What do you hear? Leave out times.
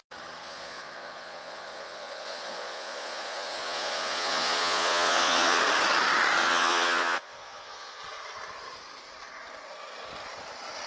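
Home-built carruzzuna gravity carts rolling downhill on asphalt on steel ball-bearing wheels.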